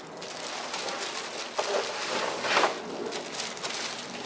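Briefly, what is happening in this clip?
Plastic bags crinkling and rustling in irregular bursts as plastic-wrapped fender flare pieces are handled and pulled out of a cardboard shipping box.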